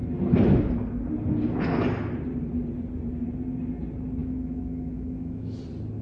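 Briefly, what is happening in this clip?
John Deere 317G compact track loader's diesel engine running steadily, heard through window glass.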